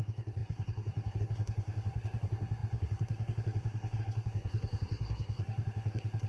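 A small engine idling with a quick, even pulse of about eleven beats a second, steady throughout.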